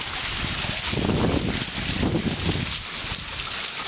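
A shallow creek running in a steady rush, with two louder, lower rumbling stretches about one and two and a half seconds in.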